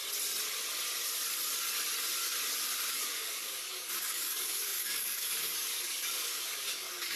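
Handheld power sander with coarse 40-grit paper running against a wooden beam, easing its corners: a steady hiss of abrasive on wood over a motor hum that wavers up and down in pitch.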